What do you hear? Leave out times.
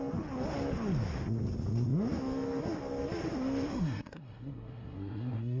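Racing jet ski engine at high revs, heard from on board.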